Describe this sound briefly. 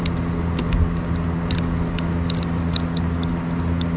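Small metal clicks and tinkles of Torx screws, a screwdriver bit and injector parts being handled while the solenoid head is unscrewed from a 7.3 diesel injector.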